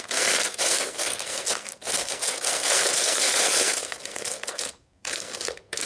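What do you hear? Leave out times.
Metal fork scraping and chipping at slabs of freezer frost ice in a plastic freezer drawer.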